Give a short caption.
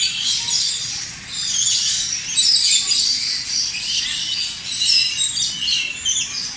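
A chorus of many birds chirping and calling at once, short overlapping tweets and whistles, some sliding up or down in pitch.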